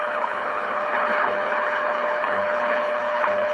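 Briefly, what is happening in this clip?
Hammarlund HQ-100A tube communications receiver hissing with static as it is tuned across the band.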